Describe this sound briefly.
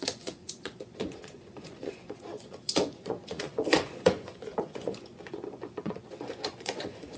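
Fingers picking and scratching at the tape and flap of a cardboard toy box.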